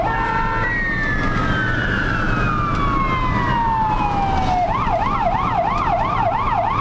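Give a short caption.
Ambulance siren heard from inside the cab while driving on an emergency call, switching patterns.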